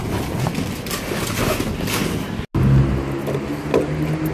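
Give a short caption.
A cardboard parcel scraping and knocking as it is pulled out of a metal parcel locker.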